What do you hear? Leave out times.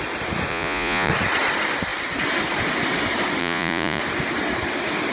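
Ocean surf breaking on the beach, a steady wash of waves, with wind buffeting the microphone in gusts.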